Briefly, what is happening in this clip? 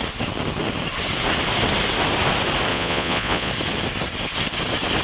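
Compressed-air blow gun hissing loudly as it blows water off a freshly washed engine bay.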